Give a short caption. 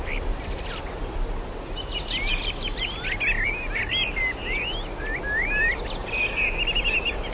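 Songbirds chirping and warbling in repeated short bursts, over a faint steady background noise.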